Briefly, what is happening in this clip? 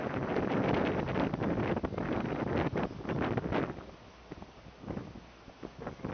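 Wind buffeting the microphone of a camera held on a moving boat.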